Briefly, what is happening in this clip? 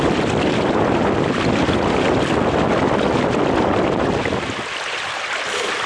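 Wind buffeting a boat-mounted microphone over the rush of water along the hulls of a Weta trimaran under sail.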